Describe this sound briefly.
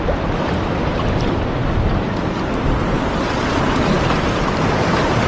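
Sea swell washing and breaking against rocks at the foot of sea cliffs: a steady rushing of water.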